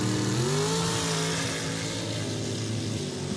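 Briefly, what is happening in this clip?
Sand dragsters' V8 engines running, low-pitched at idle.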